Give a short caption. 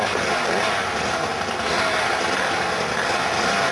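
Two-stroke engines of a 70 cc kitted Yamaha Aerox scooter and an Aprilia RS 125 racing toward the camera at full throttle.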